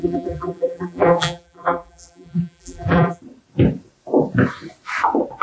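Boxer dog chewing and gnawing, a run of irregular crunches and knocks, with the loudest strokes about a second in and about three seconds in.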